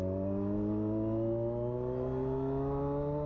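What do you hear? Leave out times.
Kawasaki Z1000 motorcycle's inline-four engine through a loud exhaust, accelerating on the road.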